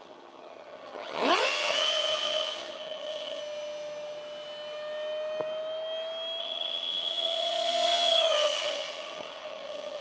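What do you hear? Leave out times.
Detrum 70 mm electric ducted fan of a foam-board RC jet whining in flight.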